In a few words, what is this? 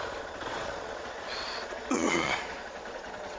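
motorcycle engine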